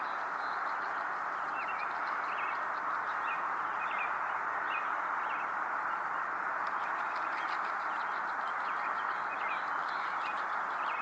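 Small birds chirping faintly in short, repeated calls over a steady, even hiss.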